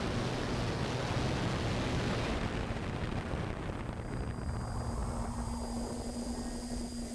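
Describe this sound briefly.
Hexacopter's electric motors and propellers running in flight, heard close up from the drone itself.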